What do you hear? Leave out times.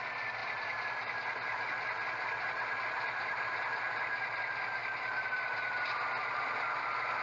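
Sound-system audio of an HO-scale EMD SW9 diesel switcher model idling, loud and steady.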